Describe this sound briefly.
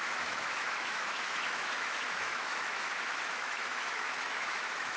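A large audience applauding steadily, a dense sustained clapping.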